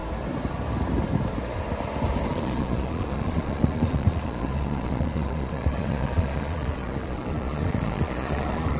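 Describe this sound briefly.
Volkswagen Amarok V6 4Motion pickup driving slowly through deep snow on Kumho WinterCraft Ice WS31 winter tyres.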